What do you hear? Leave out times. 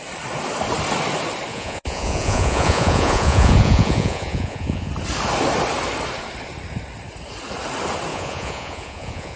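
Small sea waves breaking and washing up the shore.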